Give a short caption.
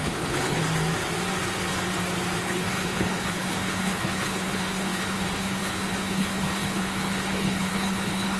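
Single-serve personal blender motor running continuously as it blends chunks of beetroot, strawberry, watermelon and banana with a little water.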